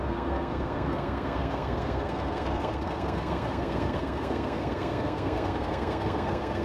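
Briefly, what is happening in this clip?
Diesel-hauled passenger train passing close by: the continuous rumble of coach wheels on the rails mixed with the running of the diesel locomotives' engines.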